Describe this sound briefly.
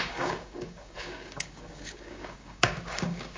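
Handling noise from fitting a portable battery spot welder into its small metal case: scattered light clicks, taps and rattles of the case, cables and small parts.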